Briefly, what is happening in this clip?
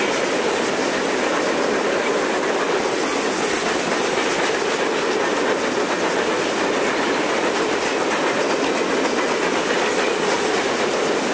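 Diesel freight locomotive horn sounding one short blast.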